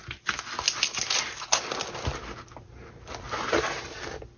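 Plastic packaging crinkling as it is handled, a quick run of crackles in the first two seconds and a few fainter ones later.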